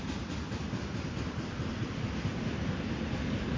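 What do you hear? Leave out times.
Freight train of tank cars rolling away along the track just after its last car has passed: a steady rumble of wheels on rails.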